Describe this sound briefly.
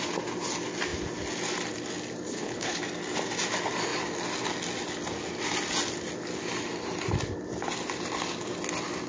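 Slime being kneaded into a plastic tub of foam beads: a continuous crackling and crunching of the beads under the hands, with a few sharp knocks.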